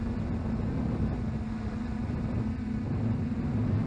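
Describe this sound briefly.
F450 quadcopter's four electric motors and propellers humming steadily, heard close up from the camera on board, the pitch wavering a little as the throttle shifts.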